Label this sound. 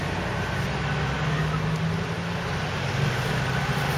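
vehicle engine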